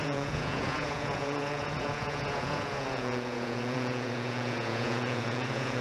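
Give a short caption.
Yuneec Typhoon G drone's propellers and motors running, heard from close on board: a steady, loud hum whose several pitches waver up and down as the motors adjust their speed.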